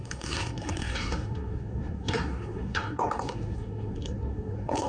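Fresh broad bean (fava) pods being split open by hand: crisp snapping and tearing of the green pods, with a few sharp clicks as shelled beans drop into an enamel bowl.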